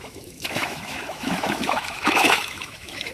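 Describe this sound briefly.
Shallow muddy water splashing and trickling in irregular bursts as hands and a woven bamboo basket are worked through it.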